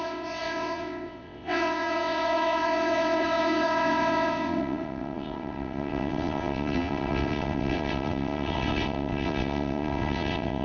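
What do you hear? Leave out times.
Electric locomotive horn sounding two long blasts.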